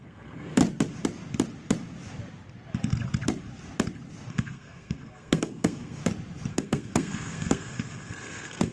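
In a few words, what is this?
fireworks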